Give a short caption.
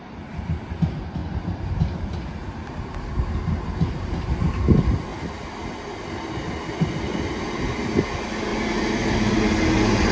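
A diesel train running at the station.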